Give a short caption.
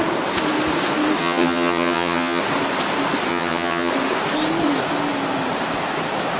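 Steady rush of a shallow river running over rocks.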